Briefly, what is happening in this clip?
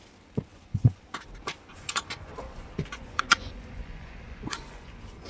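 Scattered sharp metal clicks and knocks of hand tools and hammer taps while an electric motor is fitted to a steel frame.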